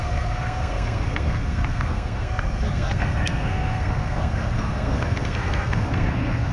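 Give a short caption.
Wind rumbling steadily on the microphone over a tow boat's engine running at speed, with wake water rushing and scattered light ticks.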